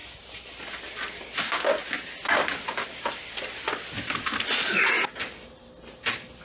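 Footsteps and handling sounds of a man walking to a desk and sitting down: several light knocks, a sharper one a little over two seconds in, and a rustle around four and a half seconds in.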